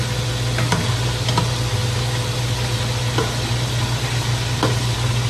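Calamari rings frying in hot oil in a skillet: a steady sizzle, with a few sharp clicks of a metal fork against the pan as they are turned, over a steady low hum.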